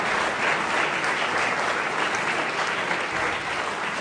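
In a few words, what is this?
audience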